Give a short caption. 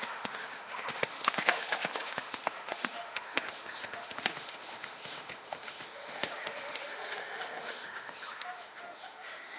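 Hoofbeats of a young grey Andalusian (PRE) stallion moving loose on dirt, an irregular run of soft thuds and clicks.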